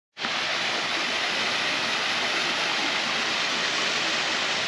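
Small rock waterfall pouring into a garden koi pond: a steady rush of splashing water, starting just after a brief silence.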